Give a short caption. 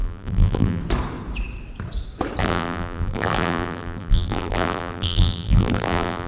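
Squash rally.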